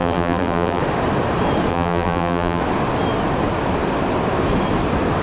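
Ocean surf on a sandy beach: a steady rush of breaking waves. A faint, short, high chirp repeats about every second and a half over it.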